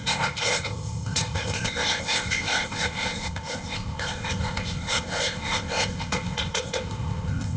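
Butter and oil sizzling in a hot cast-iron skillet while a metal spoon stirs and scrapes around the pan. Three sharp clinks about six and a half seconds in.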